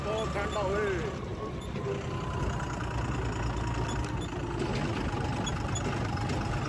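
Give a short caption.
John Deere 5310 tractor's diesel engine running steadily, heard from the driver's seat.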